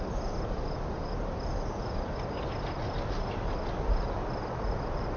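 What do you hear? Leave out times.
Crickets chirping in a steady pulsing trill, with a few short bird chirps over a constant low rumble of distant traffic. Occasional low thumps from wind on the microphone.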